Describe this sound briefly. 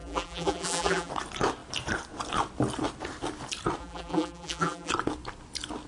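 Close-miked eating of raw shrimp: dense clicks and crackles of shells being bitten and cracked, with wet chewing and sucking at the shrimp.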